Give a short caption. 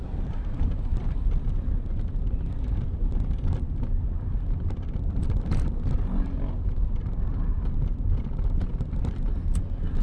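Road traffic on a city street: a steady low rumble of passing cars, with a few short clicks along the way.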